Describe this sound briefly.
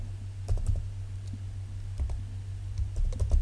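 Typing on a computer keyboard: a run of irregular, quick keystroke clicks as a short word is typed in.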